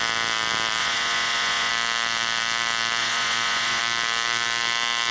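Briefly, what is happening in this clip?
1940s Bantam 19 spark-ignition two-stroke model engine being hand-started by flicking its wooden propeller: a series of sharp flicks.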